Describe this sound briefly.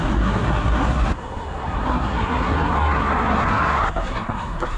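Road traffic on a busy dual carriageway.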